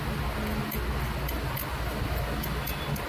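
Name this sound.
engraving tool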